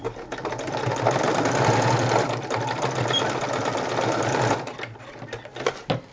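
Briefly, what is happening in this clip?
Domestic electric sewing machine stitching at speed, sewing the overlapped ends of an elastic waistband together.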